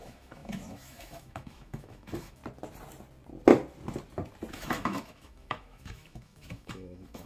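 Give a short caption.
Cardboard printer box being handled, its flaps and packing inserts moved by hand, giving scattered rustles and light knocks.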